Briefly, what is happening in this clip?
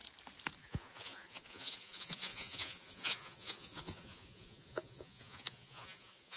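A hand digging a porcino out of the forest floor, stirring dry leaves, pine needles and twigs.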